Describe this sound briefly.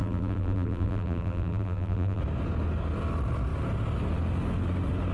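Motor vehicle engine running steadily.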